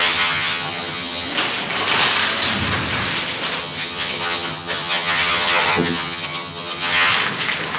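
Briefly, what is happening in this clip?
A classroom of middle-school students talking over one another.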